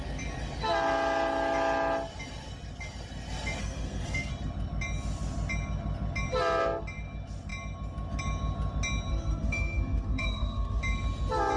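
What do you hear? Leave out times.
Nathan Airchime P5 five-chime air horn on a CN SD75I diesel locomotive sounding the grade-crossing signal: long, long, short.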